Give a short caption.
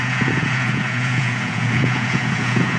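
Steady drone of a John Deere forage harvester and tractor engines working in the field.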